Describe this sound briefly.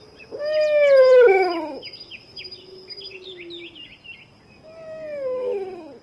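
Owls calling in turn. First come wavering hoots.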